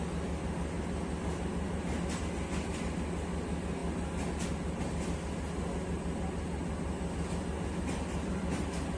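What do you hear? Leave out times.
Passenger express train's coaches rolling along the platform track, a steady low hum with irregular sharp clicks of the wheels over the rails.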